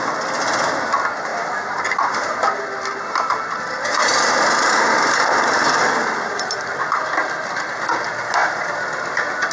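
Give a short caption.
Screwdriver scraping and prying at rusted sheet steel in a classic Mini's bulkhead box section as the rusty metal is levered out, with scattered sharp clicks and ticks of metal on metal.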